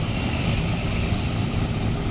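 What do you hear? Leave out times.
Truck diesel engine idling steadily.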